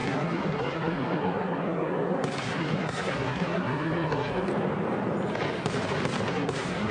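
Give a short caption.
Fireworks display: aerial shells bursting in quick succession, the reports so close together that they run into one continuous din.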